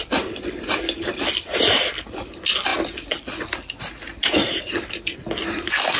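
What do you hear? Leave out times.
Close-up crunching and chewing of raw red bell pepper: a run of irregular, crisp bites and crunches, a few of them louder, with wet chewing in between.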